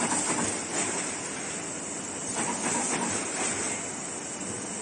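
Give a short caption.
Corrugated-board carton machinery running.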